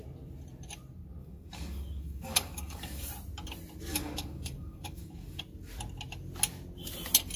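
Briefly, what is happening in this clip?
A hand wrench clicking and tapping against metal as it loosens the nuts holding a fan clutch.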